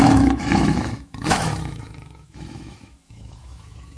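A lion roaring twice: a loud roar right at the start, a second, shorter one about one and a half seconds in, then a weaker rumbling tail fading out.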